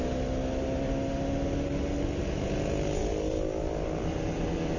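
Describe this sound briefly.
KTM 125 Duke's single-cylinder four-stroke engine through its stock exhaust, accelerating under way.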